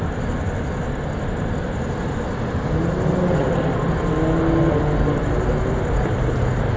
Dekerta, Kraków, Poland - (834 AB) Night crickets and trains
Recording of a summer night crickets with a train in the middle and other occasional city sounds like cars.
AB stereo recording (17cm) made with Sennheiser MKH 8020 on Sound Devices Mix-Pre6 II.